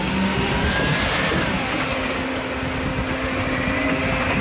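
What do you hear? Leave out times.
Side-loading garbage truck running steadily while its automated arm grips, lifts and empties wheelie bins.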